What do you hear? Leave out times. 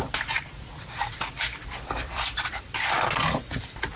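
Glossy pages of a paperback activity book being flipped and its card cover handled: irregular soft paper rustles and swishes with a few sharp taps.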